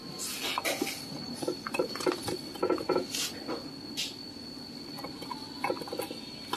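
Hands working loose potting soil around a bonsai's roots in a ceramic pot: scattered soft rustles, crumbling and small clicks of soil and grit.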